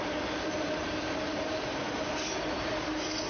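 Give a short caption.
Empty autorack freight cars rolling past, a steady loud rumble with a constant low drone.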